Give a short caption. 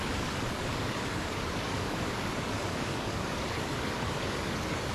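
Steady rushing of a mountain headwater stream's fast-flowing water, loud and unbroken.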